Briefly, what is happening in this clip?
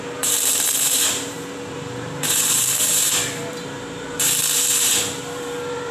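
Stick (arc) welding on a flat steel bar.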